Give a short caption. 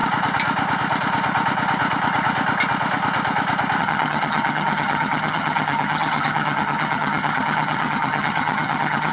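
Engine of a well-drilling rig running steadily.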